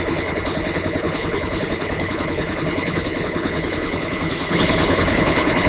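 Belt-driven single-cylinder piston air compressor, run by an electric motor, running steadily and building tank pressure: a rapid even pulsing with a hiss over it, louder from about four and a half seconds in.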